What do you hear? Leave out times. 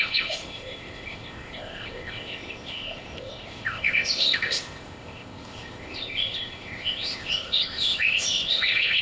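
Birds chirping and singing.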